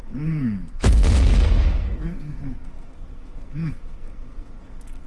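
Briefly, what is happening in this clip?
A man humming short rising-and-falling 'mmm' sounds with his mouth closed while chewing.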